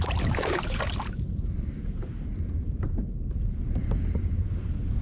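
Water splashing for about a second as a small speckled trout thrashes at the surface beside the kayak, followed by a steady low wind rumble on the microphone and a few faint ticks.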